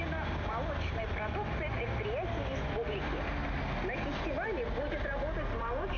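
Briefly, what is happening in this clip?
Street traffic from a convoy of vans and cars driving past, a constant low engine and road rumble, with indistinct voices mixed in over it.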